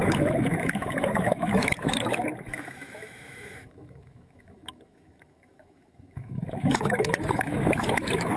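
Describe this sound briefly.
Scuba diver's exhaled bubbles gurgling out of the regulator, heard underwater.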